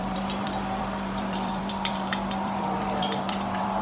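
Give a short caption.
Cooking oil poured from a plastic bottle into a deep stainless-steel wok.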